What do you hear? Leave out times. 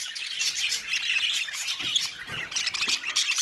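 A colony of budgerigars chirping, many birds calling at once in rapid, overlapping chirps with no pause.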